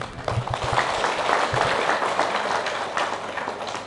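A gathering applauding: many hands clapping together, starting just after the start and dying away near the end.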